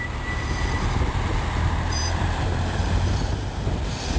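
Siemens Combino Supra tram running on its rails, heard from aboard: a steady low rumble of wheels and running gear, with a thin high squeal in the first second and short high squeaks about two seconds in.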